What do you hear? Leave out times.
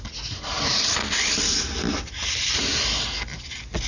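Sheets of thin colored origami paper being handled and folded by hand: rustling and sliding on the table in uneven spells, with short sharp crackles as creases are pressed down.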